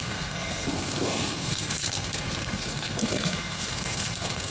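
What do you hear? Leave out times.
Dry twigs and leaves burning in an earth pit fire, crackling with irregular sharp snaps and pops.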